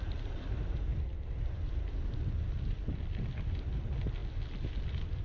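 Wind buffeting the microphone of a cyclist riding along a road: a steady low rumble with a hiss of air.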